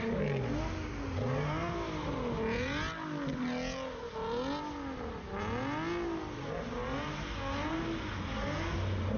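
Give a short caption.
Car engine revving hard again and again while its tyres spin and squeal.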